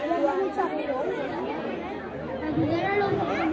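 A crowd of children's voices chattering and calling out at once, many talking over each other.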